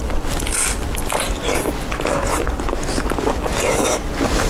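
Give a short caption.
Close-up eating sounds of a person biting and chewing whole shrimp, with the crackle of the shells being cracked and peeled by hand: many short, irregular crunchy clicks.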